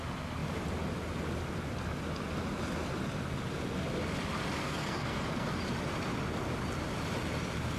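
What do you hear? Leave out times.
A passing ship's steady low engine drone carried over open water, mixed with a wash of wind and water noise.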